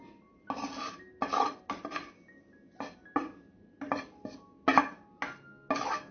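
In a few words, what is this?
spatula scraping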